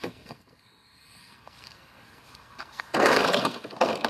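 A red-and-white striped street barricade being shoved aside. A few light knocks come at the start, then a loud, rough scraping clatter about three seconds in that lasts over a second.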